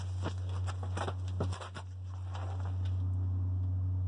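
A steady, very low-pitched hum heard under a Jeep Cherokee XJ whose engine is off and battery removed; its source could not be pinpointed. It grows louder about three seconds in, with some rustling and a few clicks between about a half and two seconds in.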